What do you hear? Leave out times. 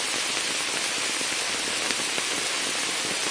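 Steady rain falling on a sheet of standing water and on the leaves of a shrub, an even, unbroken hiss of countless drops.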